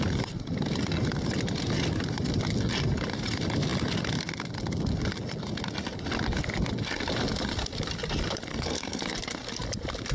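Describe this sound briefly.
Ice skates gliding and scraping over clear black lake ice, a steady rushing noise with frequent short sharp clicks, overlaid by wind on the microphone.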